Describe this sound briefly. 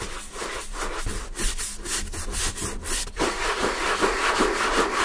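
A wooden-backed shoe brush scrubbed briskly back and forth over the leather upper of a Red Wing boot, a long run of rough rubbing strokes.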